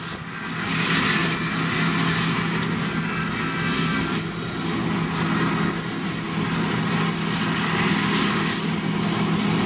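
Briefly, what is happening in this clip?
Large John Deere tractor's diesel engine running steadily while it drives a grain cart's unloading auger, pouring soybeans into a semi trailer.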